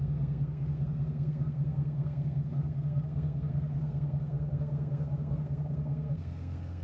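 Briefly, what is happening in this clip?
A boat engine running steadily with a low, even hum.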